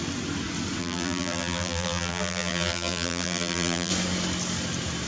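A motor vehicle's engine hum that swells in loudness to a peak about halfway through and then fades, as of a vehicle passing by.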